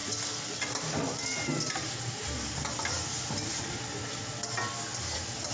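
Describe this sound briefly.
Meat sizzling in a hot wok while a wooden spatula stirs it, scraping and knocking against the pan.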